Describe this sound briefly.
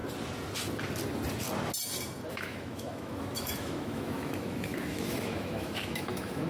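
Thin stainless-steel tubes clinking against each other and the concrete floor as they are handled and pushed into plastic end brackets.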